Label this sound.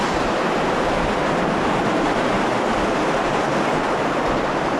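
stream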